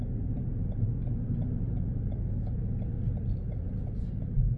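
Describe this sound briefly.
Steady low rumble of a car driving at town speed, heard from inside the cabin.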